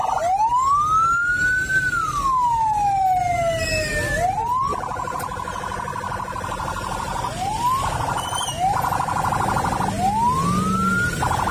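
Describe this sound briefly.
Ambulance siren wailing.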